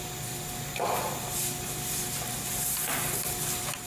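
A glue stick and paper being handled on a tabletop while edges are glued down: a soft knock about a second in and a few small clicks near the end, over a steady room hum.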